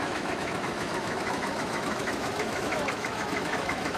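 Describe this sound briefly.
Old farm tractor engines running at low speed as the tractors pass in a slow procession, with a fast, even knocking beat.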